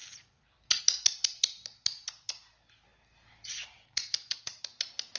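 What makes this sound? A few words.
clicks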